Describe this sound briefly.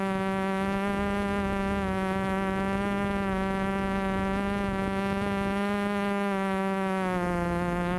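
Multirotor drone's electric motors and propellers buzzing steadily, heard close up from the onboard camera. The pitch dips and recovers with throttle changes.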